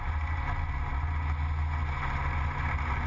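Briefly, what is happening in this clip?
Gilera Runner 180 scooter's single-cylinder engine running steadily while riding at road speed, with wind rushing over the onboard microphone. The engine note shifts a little with the throttle now and then but stays a continuous drone.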